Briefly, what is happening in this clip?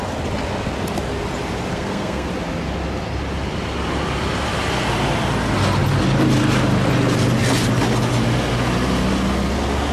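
Road traffic moving over the railroad crossing.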